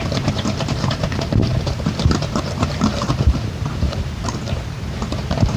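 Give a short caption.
Wire whisk clicking and scraping against a stainless steel mixing bowl as butter and sugar are creamed by hand: faint, quick, irregular taps.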